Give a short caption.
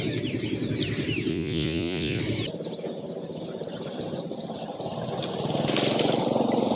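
Shallow river water sloshing and trickling as a ring trap net is swished and lifted through it, with short high chirps and a low steady hum underneath.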